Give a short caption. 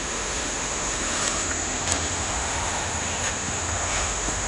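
Steady high-pitched insect chorus droning without pause, with a few faint clicks.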